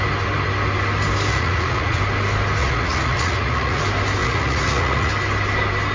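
1995 GoldStar passenger lift car travelling upward: a steady low hum with a thin high whine above it and faint light ticks.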